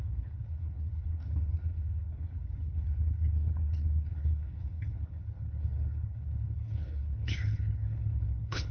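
A steady low rumble while a child drinks from a plastic water bottle, with a short airy hiss about seven and a half seconds in and a single sharp click about a second later.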